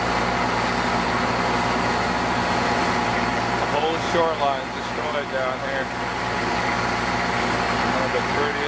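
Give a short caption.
A fishing boat's engine running steadily under way, with wind and water noise.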